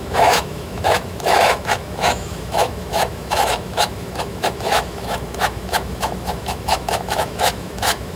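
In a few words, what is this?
palette knife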